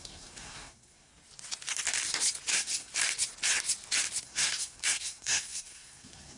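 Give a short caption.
Pepper grinder grinding black pepper.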